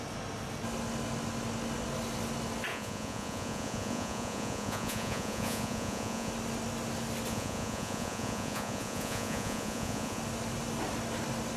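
Steady whir of a convection oven's fan and kitchen machinery, with a steady hum that comes in about half a second in. A few light clicks and knocks as baking trays are handled.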